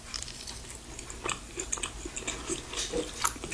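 A person chewing a mouthful of soft, moist cornbread dressing, quiet, with small wet mouth clicks scattered throughout.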